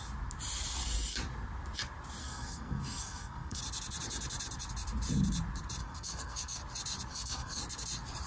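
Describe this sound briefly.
Yellow wooden pencil scratching across drawing paper in short, irregular sketching strokes with brief pauses.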